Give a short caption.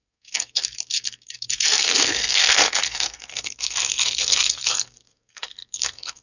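Small plastic packaging crinkling and being torn open by hand, in short rustling bursts.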